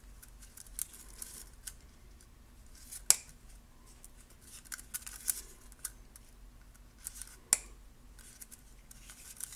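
Jewelry flush cutters snipping lengths of wire off a spool: a series of sharp snips a second or two apart, two of them louder than the rest, with light rustling of the wire and spool in between.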